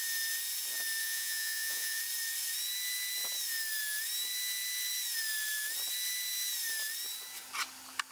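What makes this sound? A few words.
belt sander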